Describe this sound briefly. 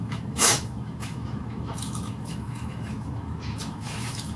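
Close-up mouth sounds of someone eating rice and fried chicken by hand: moist chewing and small smacking clicks.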